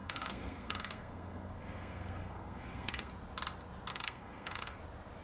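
Micrometer ratchet stop clicking in seven short runs of rapid clicks, three and then, after a pause, four, as the spindle is closed onto a turned metal stub to measure its diameter; the ratchet slipping marks the set measuring force.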